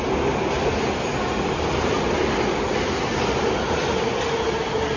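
Osaka Metro Midosuji Line subway train pulling into an underground station platform, with a steady rumble of wheels and running gear. A motor whine sinks slowly in pitch as the train brakes.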